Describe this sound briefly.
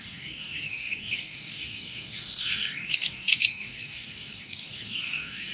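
Outdoor bird chorus: many small birds chirping.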